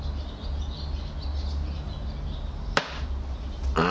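A steady low rumble, with one sharp click about three seconds in.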